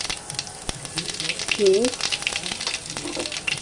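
Cumin seeds sizzling and crackling in hot mustard oil in a kadhai: the tempering (tadka) that starts the dish, a steady hiss full of quick small pops.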